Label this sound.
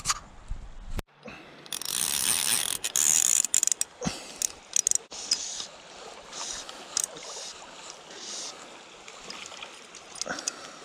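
fly reel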